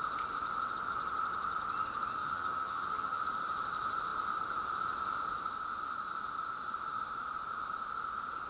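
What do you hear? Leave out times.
A chorus of Brood X periodical cicadas: a continuous, even high drone with a fainter, finely pulsed buzzing layered above it.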